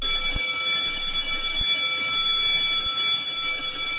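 Electric doorbell ringing loudly and steadily for almost four seconds, a high-pitched metallic ring without a break: a visitor is at the front door.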